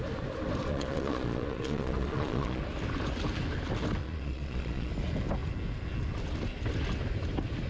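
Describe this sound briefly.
Wind buffeting the microphone of a camera on a moving mountain bike, over tyres rolling on rock and the bike rattling with many small clicks and knocks.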